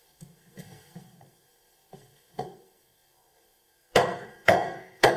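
A few light knocks, then three loud, sharp bangs about half a second apart near the end, each ringing out briefly in the hall.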